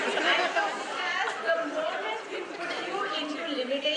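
Speech only: indistinct talking and chatter from several voices in a large hall.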